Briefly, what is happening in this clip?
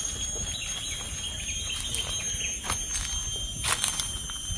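Forest ambience with insects shrilling in steady high-pitched tones and footsteps on rock and leaf litter.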